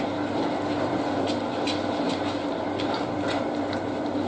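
Silicone spatula stirring hot berry purée in a stainless saucepan, with scattered soft ticks and scrapes against the pan, over a steady low hum.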